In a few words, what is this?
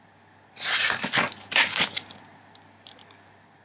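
paper pages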